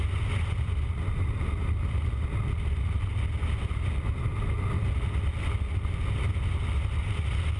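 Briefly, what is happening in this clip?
Motorcycle at steady highway speed: a constant rush of wind on the bike-mounted camera microphone, mixed with engine and road noise.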